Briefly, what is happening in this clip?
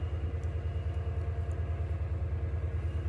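Diesel locomotive engine idling: a loud, steady low rumble that pulses evenly.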